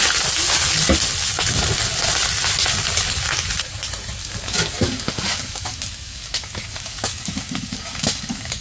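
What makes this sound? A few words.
campfire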